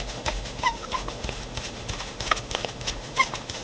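Screwdriver turning a small screw into a Baja 97cc mini-bike carburetor: scattered light clicks and taps of tool and part in the hands, with a few short squeaks.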